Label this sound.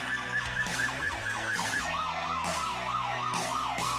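siren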